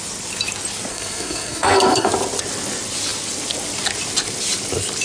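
Metal spoon scraping and tapping in a bowl of crushed tomatoes, with a burst of sizzling about one and a half seconds in that fades over about a second, as of food going into a hot pan.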